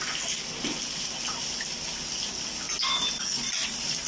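Pork belly sizzling on a tabletop grill pan, a steady hiss, with a couple of short sharp clicks about three seconds in.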